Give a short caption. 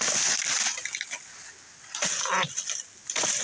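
A long-handled pruning chisel striking the frond bases of an oil palm in irregular sharp chops, mixed with bursts of rustling as cut fronds come down through the leaves.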